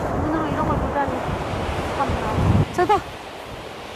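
Wind buffeting the microphone over surf washing on a beach, with faint voices mixed in. The noise drops away about three seconds in, just after a short spoken word.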